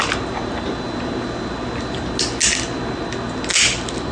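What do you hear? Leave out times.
Snow crab leg shells cracking and snapping as they are broken apart by hand.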